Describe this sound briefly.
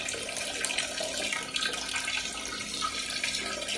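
A person urinating: a steady stream of urine splashing.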